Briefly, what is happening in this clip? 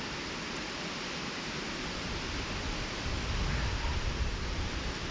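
Wind buffeting the microphone.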